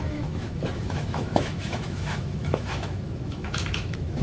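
Low steady room hum with a few scattered light clicks and taps, closer together near the end.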